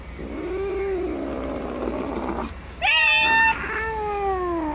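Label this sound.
kitten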